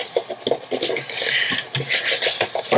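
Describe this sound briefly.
Cardboard packaging being handled.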